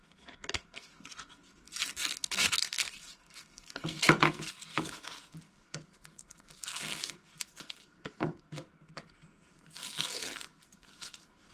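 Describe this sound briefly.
Tape peeling off a cut birch plywood scroll-saw panel in a series of short ripping pulls, with crinkling of the stripped tape and small clicks between pulls.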